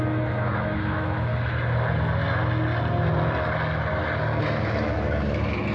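North American B-25 Mitchell bomber's twin radial engines running at takeoff power, a loud, steady propeller drone.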